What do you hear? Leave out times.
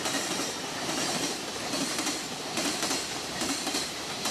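Freight train container wagons passing at speed, their wheels crossing rail joints in a fast, rhythmic clickety-clack.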